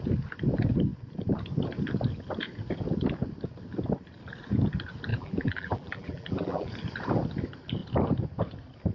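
Wind buffeting a GoPro Hero 7's microphone in irregular gusts while riding, over the crunch and crackle of a gravel bike's tyres rolling on a loose gravel path.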